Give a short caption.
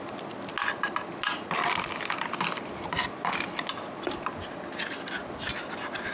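Handling sounds of hard plastic: scattered sharp clicks and light scrapes, in clusters with quiet gaps, as a USB cable is uncoiled and its connector fitted into the TP-Link TL-WN7200ND USB wireless adapter.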